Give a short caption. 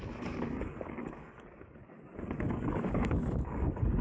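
Mountain bike descending a rough trail: wind buffets the microphone over the low rumble of the tyres, with scattered rattles and clicks from the bike.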